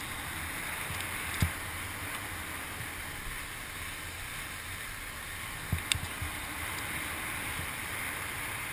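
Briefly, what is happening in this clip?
Wind on a helmet-mounted camera's microphone and tyre hiss as a mountain bike rolls down a wet tarmac road.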